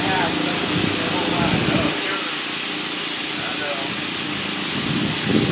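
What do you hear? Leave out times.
A steady engine hum runs throughout.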